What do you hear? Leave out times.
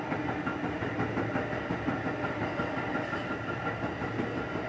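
Kintetsu Urban Liner limited express running, heard from inside the driver's cab.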